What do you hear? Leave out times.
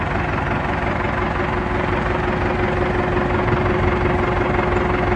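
A diesel truck engine, the motorhome's Ford F-4000, idling steadily with a low clattering rumble and a constant hum.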